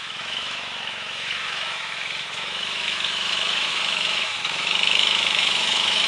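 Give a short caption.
Small engine of a large off-road motor scooter running as it is ridden over rough ground, its revs rising and falling.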